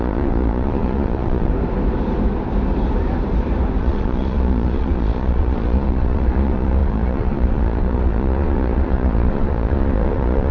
Rome, subway, line B, station Piramide. Travel from Piramide to Circo Massimo
11 August 2010, 08:00